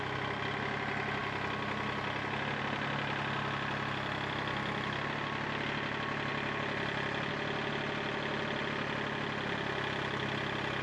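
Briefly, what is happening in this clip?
Kubota compact tractor's diesel engine running while it moves a log on its front loader.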